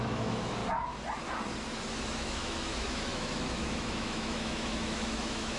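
Pet grooming dryer blowing steadily at half speed, its rush of air filling out sharply about half a second in as it comes on. At that moment a dog gives a brief whimpering yelp.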